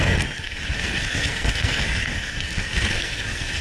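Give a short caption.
Gale-force wind buffeting the camera's microphone: a loud, unsteady low rumble with hiss and a few sharp knocks, easing shortly before it cuts off.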